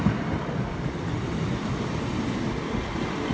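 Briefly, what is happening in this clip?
Class 150 diesel multiple unit running along the platform, its wheels knocking and clattering over the rails under a steady low rumble of the train.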